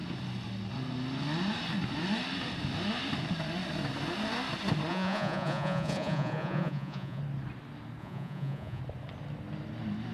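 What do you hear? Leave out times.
Rally car engines revving hard through a corner one car after another: the pitch climbs, drops at each gear change or lift-off and climbs again.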